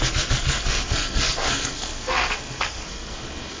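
Large rubber stamp being scrubbed clean, with quick back-and-forth rubbing strokes, several a second, that fade out about one and a half seconds in.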